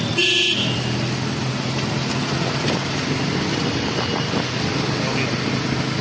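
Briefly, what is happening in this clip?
Motorcycle ride through city traffic: the engine runs steadily under road noise, while vehicle horns give several short toots along the way.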